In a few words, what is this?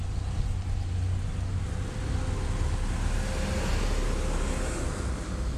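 snowcat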